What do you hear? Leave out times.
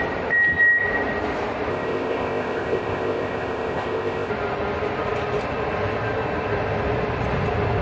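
Hyundai Rotem driverless metro train running on elevated track.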